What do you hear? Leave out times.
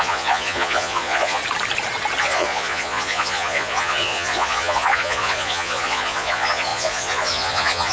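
Steady trickling, water-like ambience full of fine crackles, with a few short bird calls now and then.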